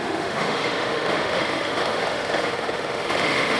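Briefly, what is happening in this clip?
A small motor scooter's engine running while riding along a rough gravel track, mixed with steady wind and tyre noise.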